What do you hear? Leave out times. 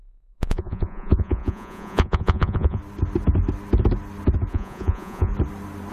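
Steady electrical mains hum and buzz with irregular crackles and low thumps, typical of a disturbed microphone plug in a computer's audio jack.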